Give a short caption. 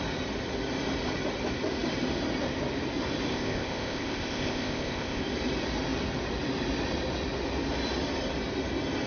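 Covered hopper cars of a grain freight train rolling past close by: the steady, loud running of steel wheels on the rails, with no break as car after car goes by.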